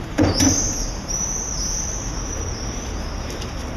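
Two quick knocks about half a second in, then an animal's high-pitched chirping, repeating about twice a second.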